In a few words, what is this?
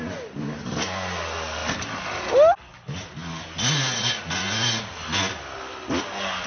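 dirt bike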